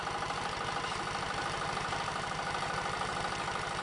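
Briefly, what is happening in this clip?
Chinese 10-horsepower single-cylinder diesel engine on a Sears Suburban ST16 garden tractor, running steadily with its even diesel knock while the tractor is driven, exhausting through an open upright pipe.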